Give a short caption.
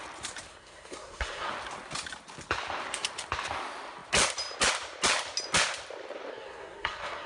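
Shotgun fired at steel targets in strings of shots.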